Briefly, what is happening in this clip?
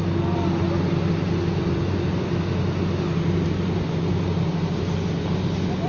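Steady low hum of an idling engine, with faint distant voices now and then.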